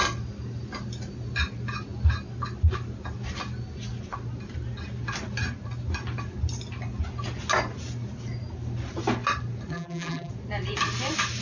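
A spoon scraping and tapping inside a frying pan, knocking freshly deep-fried garlic and its oil out into a strainer over a bowl: irregular clicks and knocks, a few of them louder.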